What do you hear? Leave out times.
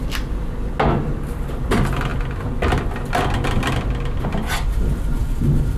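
Kitchen preparation sounds over a steady low hum: salt sprinkled and pepper ground onto isaki fillets, with scattered sharp clicks and taps and a few louder knocks.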